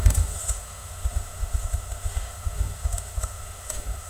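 Computer keyboard keystrokes: a quick cluster of taps in the first half-second, then scattered single key presses.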